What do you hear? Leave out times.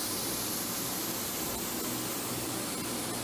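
HVLP spray gun hissing steadily as it sprays pre-catalysed lacquer, with a steady low hum underneath.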